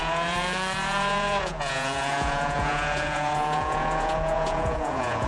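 A modified car pulling away under power with its tyres squealing. The pitched screech holds, breaks off briefly about one and a half seconds in, then carries on and slowly falls in pitch.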